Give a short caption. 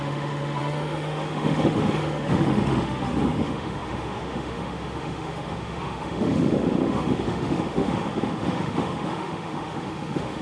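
Off-road vehicle's engine running as it drives a rough dirt trail, its note stepping up and down with the throttle, with louder jolts and rattles over bumps several times.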